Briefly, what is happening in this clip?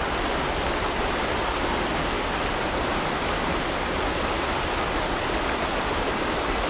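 Shallow mountain river rushing over gravel and stones.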